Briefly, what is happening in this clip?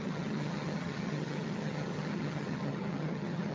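Automatic car-wash machine running, heard from inside the car being washed: a steady low hum with a rushing noise over it.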